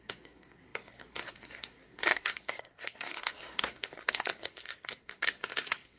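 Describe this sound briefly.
Clear plastic resealable snack pouch crinkling as it is handled and opened, in clusters of short crackles with quieter gaps between.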